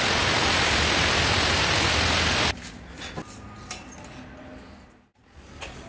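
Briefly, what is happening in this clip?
Angle grinder with a stone-cutting disc cutting through the edge of a black granite slab.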